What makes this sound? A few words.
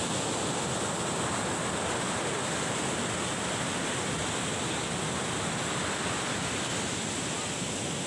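surf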